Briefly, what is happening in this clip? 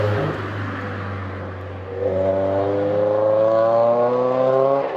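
Single-turbo Rocket Bunny Toyota GT86 drifting: the engine revs rise and fall as the throttle is worked, with the tyres squealing through the slides.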